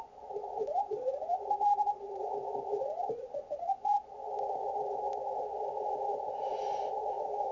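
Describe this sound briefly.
Icom IC-7600 receiver in CW mode with its 500 Hz filter, tuned across the 80-metre CW band. Hiss is squeezed into a narrow pitch band by the filter, and Morse signals glide through it in pitch as the dial sweeps past them.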